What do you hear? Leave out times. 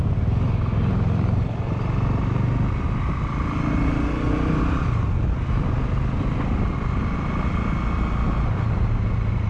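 Honda GB250 Clubman's single-cylinder four-stroke engine running under way. Its note changes several times as the rider speeds up and eases off.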